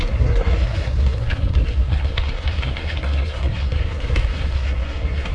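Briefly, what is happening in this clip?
Wind buffeting the microphone, a steady rumble, with a steady hum running underneath and scattered small clicks.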